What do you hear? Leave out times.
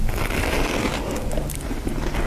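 Packed shaved ice being crunched: chunks broken off by hand and bitten and chewed, a dense, irregular run of sharp crunches.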